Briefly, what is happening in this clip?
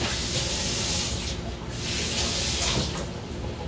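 Plastic spoon knocking and scraping against a speckled enamel pot while stirring a thick cream sauce, in scattered clacks.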